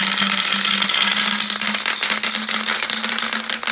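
Glass marbles poured from a beaker into a tall plastic graduated cylinder: a dense run of clicks and clatters as they tumble down the tube and pile up. A faint low tone underneath rises slowly in pitch.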